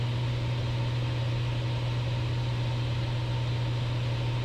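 Steady drone of a Piper Cherokee 235's six-cylinder Lycoming engine and propeller in flight, heard inside the cockpit.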